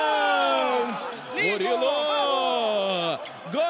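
Men shouting in celebration after a futsal goal: long, drawn-out yells that fall in pitch, with several voices overlapping.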